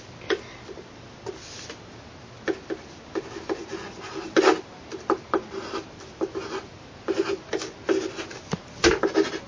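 Hand-writing on paper: irregular short scratching strokes, with a sharp knock at the start and another about nine seconds in.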